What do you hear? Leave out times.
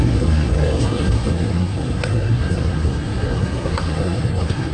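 A few sharp clicks and taps as a flathead screwdriver pries at the plastic clips holding the grille in a plastic bumper cover, over a steady low hum.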